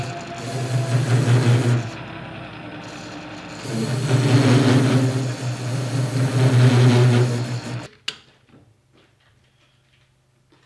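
Metal lathe turning a ductile iron bar, the cutting tool taking a steady cut with the motor and gearing humming underneath, rising and falling in loudness. It cuts off suddenly about eight seconds in, leaving a few faint clicks.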